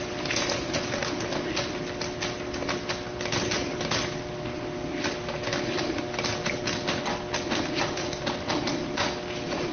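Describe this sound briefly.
Scattered clicks and light knocks of hand tools and parts being handled during jet-ski engine mount work, over a steady low hum.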